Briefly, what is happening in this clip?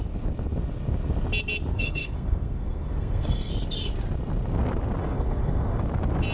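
A motorcycle on the move, its engine and the wind making a steady rumble. A horn is tooted over it in runs of short beeps.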